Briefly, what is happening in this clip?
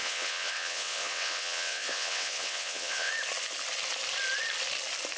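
Peeled garlic cloves frying in hot oil, with a steady loud sizzle and scattered crackles from spluttering mustard seeds.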